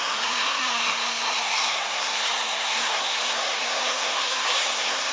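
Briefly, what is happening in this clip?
Super stock pulling tractor's turbocharged diesel engine, held at a steady, pulsing rev while hooked to the sled.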